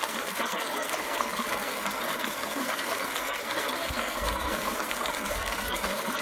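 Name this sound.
stream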